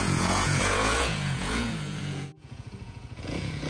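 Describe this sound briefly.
Kawasaki KLX300 dual-sport motorcycle's single-cylinder four-stroke engine accelerating hard, its pitch climbing and dropping through the gears several times.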